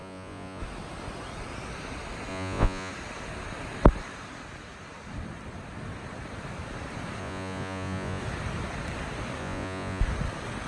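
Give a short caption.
Wind rushing through trees as a storm comes in.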